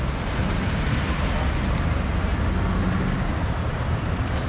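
Road traffic: vehicles running past on the street, a steady noise heaviest in the low end.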